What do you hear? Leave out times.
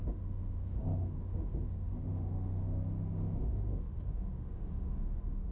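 The 4.0-litre twin-turbo V8 of a 2022 Mercedes-AMG SL55, with its sport exhaust open in Sport Plus, running at low road speed and heard from inside the cabin. It is mostly a steady low drone, swelling briefly a couple of times on light throttle.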